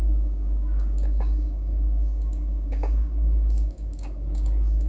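Computer keyboard and mouse clicks: a dozen or so short, irregular clicks, some in quick runs, over a steady low hum.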